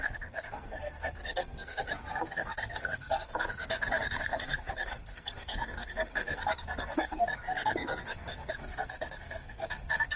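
Spirit box sweeping through radio stations: a rapid, choppy stutter of static and clipped broadcast fragments, going on without pause.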